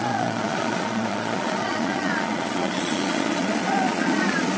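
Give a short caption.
Cars and trucks climbing a wet, rain-soaked hairpin: steady engine noise with the hiss of rain and tyres on the wet road.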